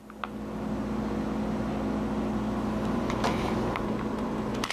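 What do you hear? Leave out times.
A steady background hum.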